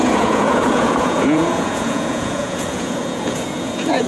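A person chewing a crunchy corn chip close to the microphone, the crunching loudest in the first second or so and then fading.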